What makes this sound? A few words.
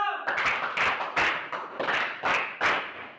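hand clapping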